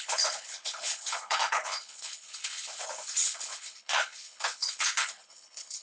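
Metal desk-leg tubes and small hardware clinking and knocking together as they are picked up and handled, with brief metallic rings; the clatter thins out in the last couple of seconds.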